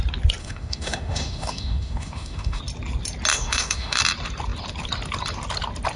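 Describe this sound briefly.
Dog eating from a bowl: steady chewing with many sharp, crunchy clicks of food and teeth.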